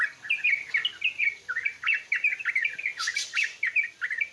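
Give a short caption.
Yellow-vented bulbuls singing: quick chattering notes strung into phrases.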